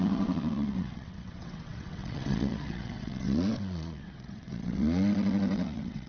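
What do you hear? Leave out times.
Class 11 VW Beetle race cars' air-cooled flat-four engines running.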